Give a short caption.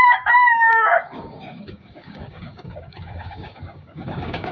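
Pigeon squab squeaking.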